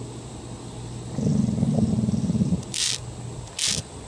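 A dog growling low at a cicada for about a second and a half, then two short, sharp sniffs as it noses at the bug.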